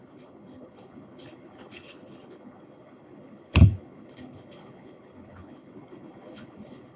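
Cardboard trading cards being handled and flipped through by hand: a run of soft, short card flicks, with one loud thump about three and a half seconds in.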